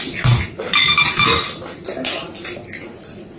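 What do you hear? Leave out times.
Close-up eating sounds: bites and chewing of fried fish with mouth smacking, heard as a scatter of short sharp clicks and crunches.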